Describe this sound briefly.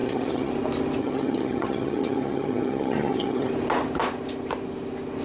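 A steady low hum with several fixed tones.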